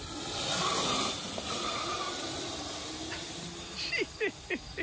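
Home-built electric go-kart, driven by a car alternator run as a motor through a Lebowski inverter, pulling away with a hissing whine that swells about a second in and then fades as it drives off. Near the end comes a quick run of five or six falling chirps, about four a second.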